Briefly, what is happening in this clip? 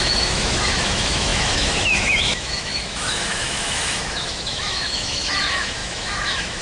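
Ambient background hiss with birds chirping now and then.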